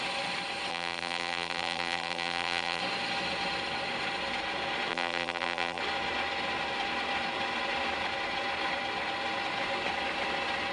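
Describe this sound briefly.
E1N lathe converted to CNC running.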